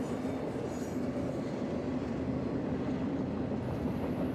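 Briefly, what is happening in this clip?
Intermodal freight train's double-stack well cars rolling past steadily, wheels clicking over the rail joints, with brief high-pitched wheel squeals now and then as the cars round the curve.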